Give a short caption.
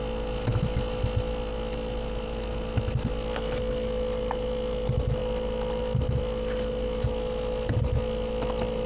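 Irregular clicks of typing on a computer keyboard, coming in bursts with pauses between, over a steady electrical hum.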